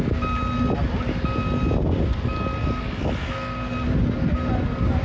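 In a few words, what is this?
reversing alarm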